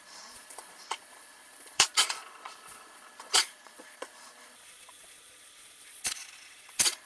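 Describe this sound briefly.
Irregular sharp clicks and taps, a dozen or so, from hands handling a small stripboard circuit, its wires and a metal audio jack on a workbench.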